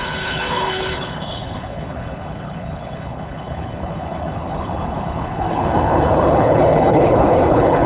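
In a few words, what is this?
dump truck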